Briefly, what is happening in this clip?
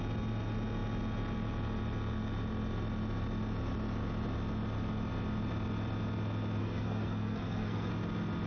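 Kitfox light aircraft's engine and propeller opened up to full takeoff power.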